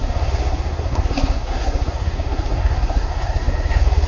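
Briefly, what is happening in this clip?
Small Honda motorcycle engine running steadily under way, with wind rumbling on the microphone.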